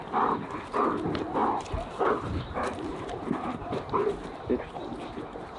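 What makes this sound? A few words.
dog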